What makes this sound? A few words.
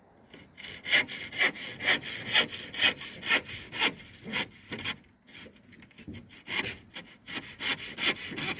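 handsaw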